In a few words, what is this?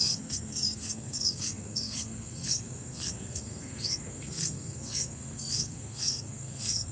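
bird chicks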